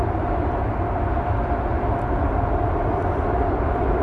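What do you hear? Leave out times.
Airbus A380's four Engine Alliance GP7200 turbofans running as the airliner rolls out after landing.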